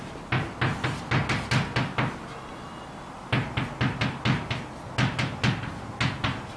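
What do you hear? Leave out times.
Chalk tapping and scraping on a blackboard as words are written.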